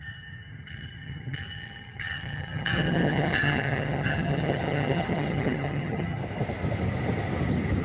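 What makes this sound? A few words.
passenger train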